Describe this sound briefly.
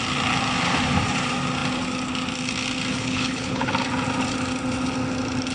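John Deere 6190R tractor's six-cylinder diesel running steadily under load while driving an FAE hammer mulcher that grinds soil and brush, a dense mechanical din with a steady hum held underneath.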